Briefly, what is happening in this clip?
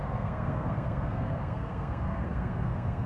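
Jet airliner landing, its engines a steady low rumble with a faint whine above it.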